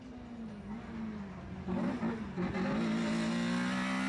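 Race car engine approaching under hard driving. About two seconds in it gets much louder and the note wavers as the car slows through the chicane, then it rises steadily under full throttle as the car passes close by.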